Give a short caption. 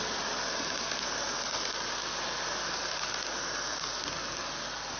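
N-gauge model trains, a Tokyu 5000 series and a 2020 series, running on TOMIX superelevated track: a steady whirring rush of small motors and wheels on the rails, peppered with light rapid clicks.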